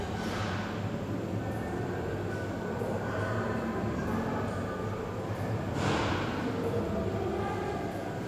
Berlin, Urbanstr., Nachbarschaftshaus - stairway area
Nachbarschaftsshaus, entry hall, stairway, ambience